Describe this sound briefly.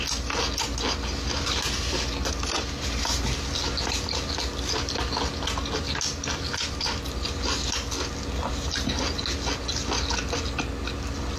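Close-up mouth sounds of someone eating braised lamb intestines.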